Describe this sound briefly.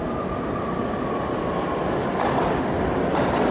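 Bombardier R62A subway train pulling into an underground station.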